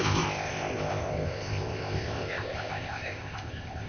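Crowd noise at a street demonstration with a motor vehicle engine running close by, its drone strongest in the first second or so.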